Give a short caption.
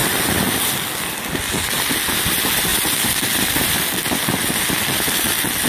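Garden hose spraying water onto a smouldering coil of burnt power cable and hot ashes.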